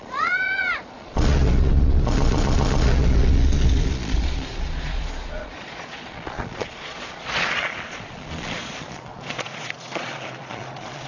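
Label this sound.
skiing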